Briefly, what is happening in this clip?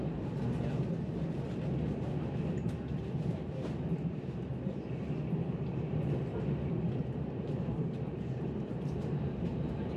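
Taiwan Railways Fuhsing-class passenger train running along the line, a steady rumble with faint clicks of the wheels over the rails.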